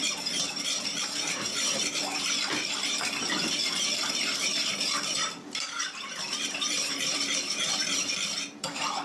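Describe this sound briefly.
A metal spoon stirring sugar into milk and water in a bowl, scraping and clinking against the bowl, with a few brief pauses.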